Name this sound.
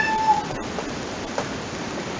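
cat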